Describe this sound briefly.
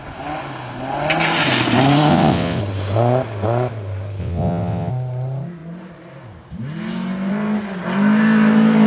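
Volvo saloon rally cars driven hard on a gravel stage, one after another, the engines revving high and dropping through gear changes and throttle lifts as each car passes. The passes are separate clips, each ending abruptly.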